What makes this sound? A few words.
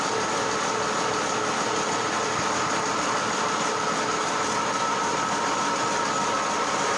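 excavator engine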